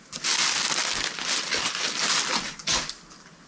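Plastic zip-top bag crinkling as it is handled, for about two seconds, followed by a soft knock.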